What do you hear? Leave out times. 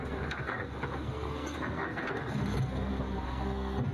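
Diesel engines of a dump truck and a Kobelco SK200 excavator running steadily at a loading site, with irregular crunching and rattling of rocks and soil over the engine hum.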